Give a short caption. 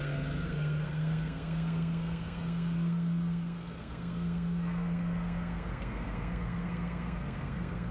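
A pilot boat's twin V12 Cummins diesels running under way at speed, with rushing wake water.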